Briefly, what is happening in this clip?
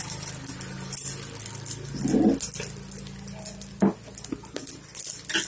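Dosa batter sizzling on a well-heated tawa. It hisses loudly as it is poured.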